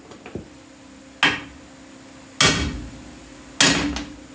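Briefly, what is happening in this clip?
Hammer blows on steel at the lower ball joint of a Ford F-150's lower control arm, knocking the old ball joint out after its snap ring is off.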